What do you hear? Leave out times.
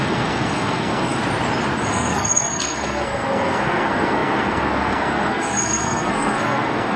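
Steady road traffic: cars and trucks passing on a wet multi-lane road, with tyre hiss and engines.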